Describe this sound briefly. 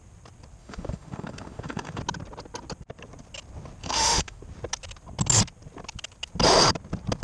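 Hands working on parts in a vehicle cab: irregular clicks, knocks and light clatter of parts and tools.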